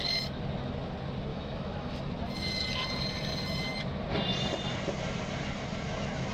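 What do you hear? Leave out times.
Electric band saw running with a steady hum while it cuts carp into steaks. A high squeal sounds whenever the blade bites through the fish.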